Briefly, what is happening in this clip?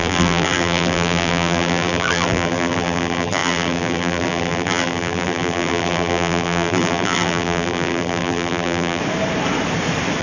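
Hurricane Isaac's eyewall winds and driving rain, a steady rushing noise that carries through the whole stretch.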